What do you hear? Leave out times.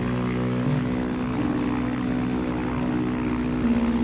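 Light aircraft's engine and propeller running as it taxis.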